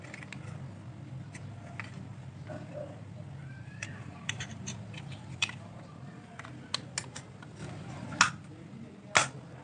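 Black plastic phone-charger case being handled and fitted together: small plastic clicks and scrapes, then two louder sharp clicks near the end as the halves snap shut, over a steady low hum.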